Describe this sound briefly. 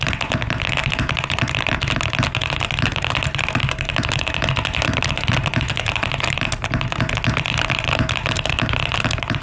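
Continuous fast typing on a QK65 mechanical keyboard with stock, unlubed 67g Tangerine linear switches in a POM plate, under GMK keycaps. The keystrokes come as a dense, even stream of sharp clicks.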